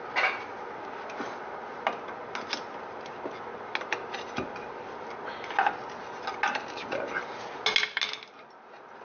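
Scattered metallic clicks, scrapes and knocks of a stuck front brake caliper being pried and worked loose from the disc rotor with a hand tool, with one loudest clank about seven and a half seconds in.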